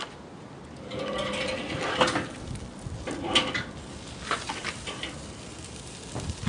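Wire roasting rack scraping and clinking against the steel cooking grate of a Weber kettle grill as the smoked turkey is lifted off. There are two drawn-out metallic scrapes with a ringing tone, about a second in and again near the middle, then scattered clicks and a few light knocks.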